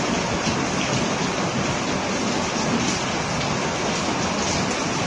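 Steady background hiss with a few faint small ticks.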